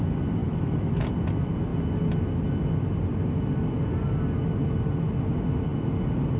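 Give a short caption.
Steady cabin drone of a Boeing 737-800 heard from inside, at a window seat.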